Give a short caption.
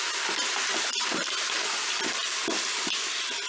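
Chicken strips and mushrooms sizzling in hot oil in the bowl of a Moulinex Cookeo multicooker on its browning setting, stirred with a wooden spatula that scrapes and clicks against the bowl.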